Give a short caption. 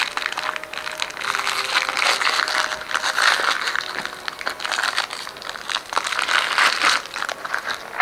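Plastic wrapping of a small LOL Surprise Lils toy crinkling as it is picked open by hand, in irregular crackles.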